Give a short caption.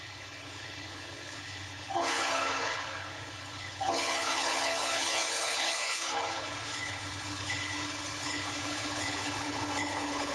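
Norfolk Southern freight locomotive's multi-chime air horn sounding five blasts for a grade crossing.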